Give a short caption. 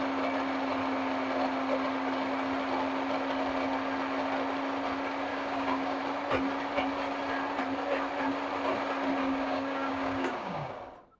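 Electric countertop blender grinding soaked red lentils (masoor dal), with very little water, into a thick paste, its motor running steadily.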